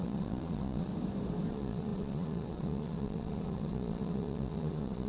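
Jet airliner cabin noise while taxiing: the engines give a steady rumble and hiss, with a thin steady hum that comes in about a second in.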